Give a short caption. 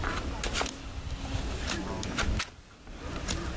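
About ten sharp, short scrapes and clicks at uneven intervals, made by hands working a small tool on the ground.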